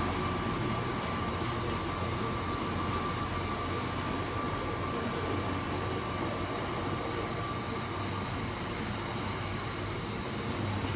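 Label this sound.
freight train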